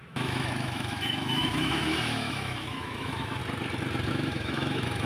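A motorcycle engine running steadily, cutting in suddenly about half a second in.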